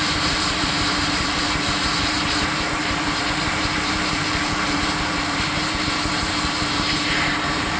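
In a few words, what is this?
hot air gun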